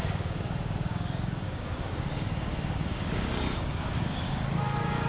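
Street traffic: a steady rumble of vehicle engines and road noise, with a brief steady tone near the end.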